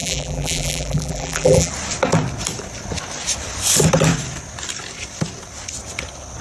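A brief sandy hiss of coloured sand sprinkled from a plastic spoon. Then a few sharp knocks and rattles as the sand-painting board is handled, lifted off the table and set back down, the loudest about two seconds in and around four seconds in.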